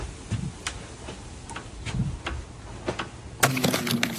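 A few light, irregular clicks and taps, then, from about three and a half seconds in, a cardboard box being opened by hand: quick clicks and rustling of the flaps over a faint low hum.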